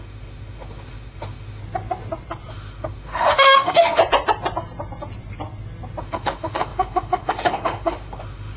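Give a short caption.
Yellow Leg Hatch gamefowl chickens on a roost clucking in runs of short repeated notes.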